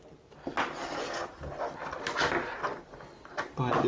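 A few light knocks and clinks from small tools and a circuit board being handled on a tabletop, as a soldering iron is picked up.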